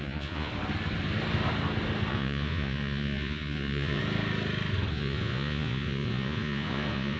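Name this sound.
motor scooter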